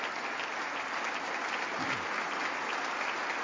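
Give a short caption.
Sustained applause from a large audience of lawmakers, a dense, steady clatter of many hands clapping together.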